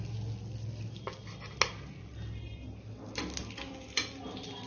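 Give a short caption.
Oil sizzling in a non-stick paniyaram pan, with irregular sharp clinks of a metal spoon against the pan and dishes as the cooked egg paniyaram are lifted out.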